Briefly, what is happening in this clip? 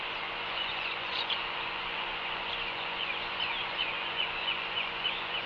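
A bird chirping.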